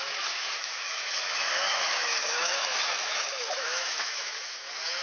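Snowmobile engine running as it tows a sled across the snow. Its note wavers up and down.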